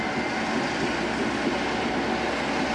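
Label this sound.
freight train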